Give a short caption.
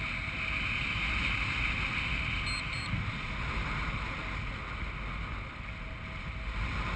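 Wind rushing over a skydiver's helmet-camera microphone during a parachute descent.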